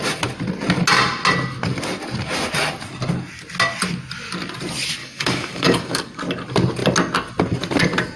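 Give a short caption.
Irregular clicks, rustles and crinkles of hands at work: an aluminium foil flexible duct being pushed onto an exhaust fan's outlet collar and its clamp tightened with a screwdriver.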